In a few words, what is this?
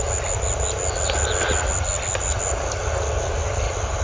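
train horn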